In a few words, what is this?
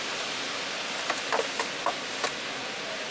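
paintbrush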